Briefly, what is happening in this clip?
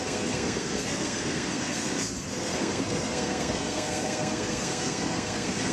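Freight train of tank cars and covered hopper cars rolling past close by: a steady, loud rolling noise of steel wheels on rail.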